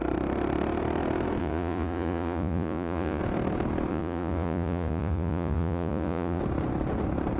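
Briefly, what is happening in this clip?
Honda XR250 Tornado's single-cylinder four-stroke engine idling with an even pulse through its aftermarket exhaust.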